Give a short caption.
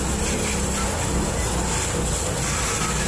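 Steady rushing noise of a large house fire burning, with scattered crackles and faint voices under it.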